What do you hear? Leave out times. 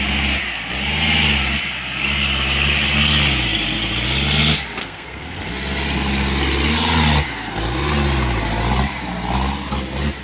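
Modified off-road 4x4's engine revving hard, rising and falling in repeated bursts as its big lugged tyres spin and churn through deep mud.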